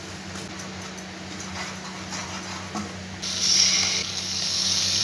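Hot masala sizzling loudly in a kadhai as a ladle of liquid is poured in about three seconds in, the hissing dipping briefly and then building again and staying loud to the end. Before that only a steady low hum.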